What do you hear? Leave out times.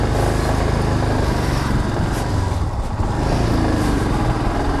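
Royal Enfield Himalayan motorcycle running through traffic, its single-cylinder engine and road noise rumbling steadily.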